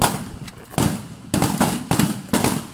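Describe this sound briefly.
Gunfire.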